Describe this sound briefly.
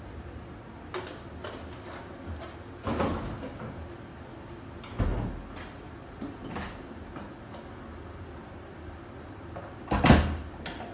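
Teaspoon stirring coffee in a mug.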